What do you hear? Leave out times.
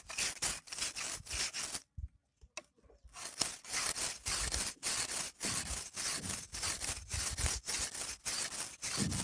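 A knife blade being sharpened by stroking it back and forth against a wooden block.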